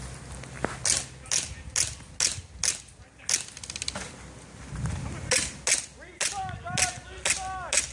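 Airsoft pistol with a suppressor-style barrel firing single sharp shots, about two a second, in two runs of about six shots with a pause of about two seconds between them.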